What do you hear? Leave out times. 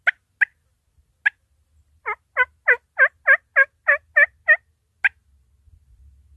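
Turkey clucks and yelps: three sharp single clucks.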